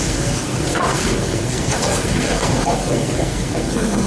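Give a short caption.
Light kitchen clatter.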